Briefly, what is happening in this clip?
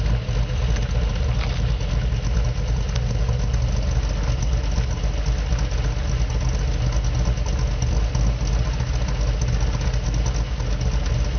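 Cammed Pontiac G8 GT 6.0-litre V8 with headers and Pipes Violator mufflers idling, heard from behind the car.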